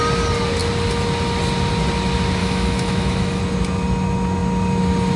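Cabin noise inside an Embraer 170 airliner taxiing: a steady low rumble with an even hum from the aircraft's engines and systems, and a few faint ticks.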